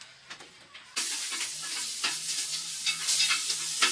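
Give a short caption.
Food sizzling in hot oil in a pan.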